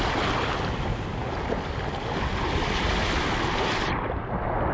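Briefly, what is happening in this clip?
Small waves breaking and washing up a sandy shore.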